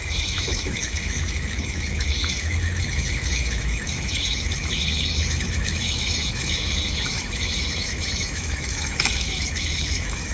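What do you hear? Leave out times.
Eastern box turtles biting at Reptomin food sticks on a plastic feeding tray.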